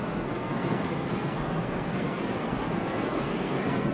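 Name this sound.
rushing noise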